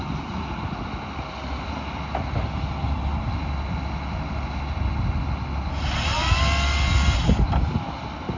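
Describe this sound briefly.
Diesel engine of a Cat wheeled forestry harvester running steadily as its boom and harvester head are worked.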